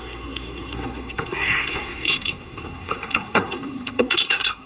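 Ratchet wrench clicking in uneven runs as a bolt on the thermostat housing of a Chevrolet 350 V8 is backed out, with a cluster of sharp metal clicks about four seconds in.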